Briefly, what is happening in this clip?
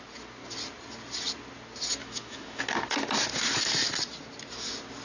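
Bone folder rubbing and scraping across cardstock on a cutting mat in repeated irregular strokes, mixed with paper panels sliding and being handled.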